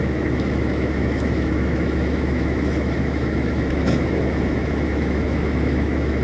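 Steady low hum and rumble of room noise, with one faint click about three and a half seconds in.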